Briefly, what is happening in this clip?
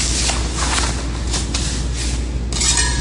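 Scattered soft rustles and scuffs of a coil of foam backer rod being handled on a concrete floor, over a steady low hum.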